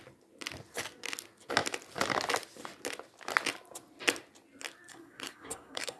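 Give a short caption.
A plastic rice bag crinkling and a spoon scooping and scraping through dry, uncooked basmati rice, in irregular rustles and clicks. Mixed in is the crunch of raw rice grains being chewed.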